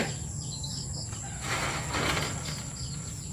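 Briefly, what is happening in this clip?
Birds, likely poultry, calling now and then in the background, over soft rustling and clicking as hands part rabbit fur and dry leaves in a nest box.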